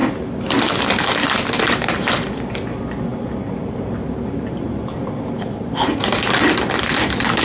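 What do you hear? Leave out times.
Crisp crunching of cornmeal cheese puffs being chewed, in two bouts.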